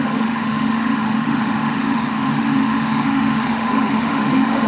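Tractor engine running steadily as it works a boom sprayer, an even hum with no change in speed.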